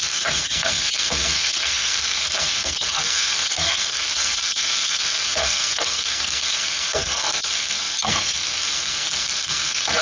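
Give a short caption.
Chicken, onion and prawns sizzling in a non-stick frying pan, stirred with a spatula that scrapes and clicks against the pan.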